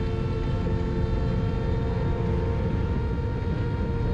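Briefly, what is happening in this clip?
Xing-E 2208 1800kv brushless motor and propeller of a small FPV flying wing running steadily in flight, a held multi-tone whine, with wind rushing over the onboard camera's microphone.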